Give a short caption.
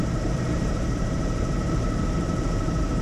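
Helicopter in flight: a loud, steady rotor and engine drone, a deep rumble with a constant high whine on top that does not change.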